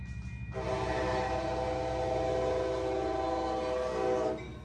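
The air horn of an EMD F59PHI diesel locomotive sounds one long, loud steady chord. It starts about a second in and cuts off shortly before the end, over the low steady rumble of the locomotive passing close by.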